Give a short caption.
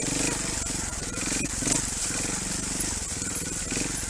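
Trial motorcycle engine running at low revs while the bike rolls over loose rocks, tyres crunching on stones.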